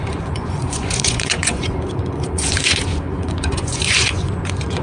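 A handful of short, sharp scrapes of metal on the freshly cut edge of a stove-flue hole in a steel narrowboat roof, as the cut edge is cleaned up by hand.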